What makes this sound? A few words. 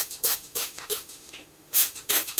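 spray bottle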